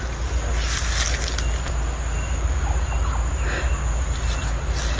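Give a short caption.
Footsteps crunching and rustling through dry leaf litter on a forest path.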